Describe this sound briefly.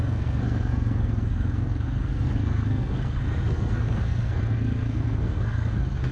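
Arctic Cat Alterra 450 ATV's single-cylinder engine running steadily under way, with tyre noise from the dirt and gravel track.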